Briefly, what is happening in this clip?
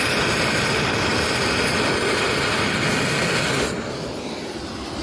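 Gas-cutting torch flame hissing steadily as it heats a screw hole in a concrete railway sleeper to free a stuck screw.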